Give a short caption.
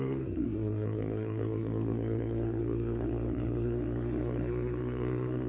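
TVS Apache RTR 200 4V's single-cylinder engine through a full-system SC Project aftermarket exhaust, under way. The note is very loud and bassy.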